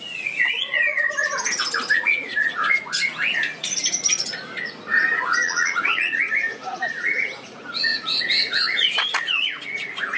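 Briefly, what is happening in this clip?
Several caged white-rumped shamas singing at once: loud, overlapping runs of varied whistles, rapid chatter and gliding notes, with no pause.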